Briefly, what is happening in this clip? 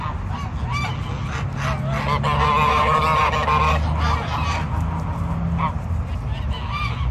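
A flock of domestic geese, white and grey birds, honking repeatedly.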